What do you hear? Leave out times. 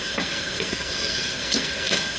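Chef's knife knocking on a plastic cutting board while cooked chicken thighs are cut small: several soft, irregularly spaced taps over a faint steady hiss and hum.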